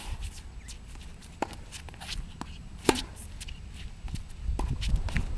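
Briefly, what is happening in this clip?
Tennis rally on a hard court: sharp, irregular pops of rackets striking the ball and the ball bouncing.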